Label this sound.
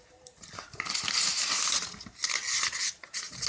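paper packaging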